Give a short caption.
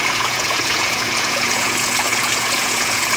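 A small woodland stream trickling over rocks, a thin fall of water running past icicles.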